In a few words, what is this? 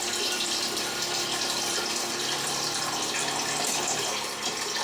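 water pump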